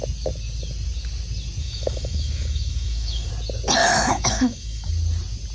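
Two loud coughs close to the microphone about three and a half seconds in, the second short after the first. Faint high chirps sound behind them earlier on.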